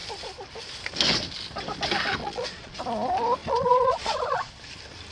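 Domestic hens clucking in short bursts, with a longer, louder run of calls in the second half. A brief knock about half a second in.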